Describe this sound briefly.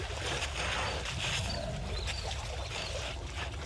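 Water sloshing and splashing in a shallow waterhole as African elephants wade and drink and their calves swim and play, irregular splashes coming and going, over a steady low rumble.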